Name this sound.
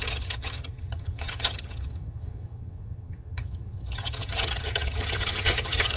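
plastic bag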